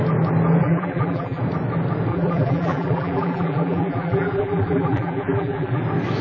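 Twin-cup bubble tea shaker machine running, its two stainless-steel cups shaking back and forth: a steady motor hum with a fast, even rattle.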